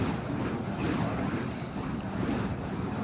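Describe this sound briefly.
Steady wind noise buffeting the microphone, with the rush of sea surf behind it.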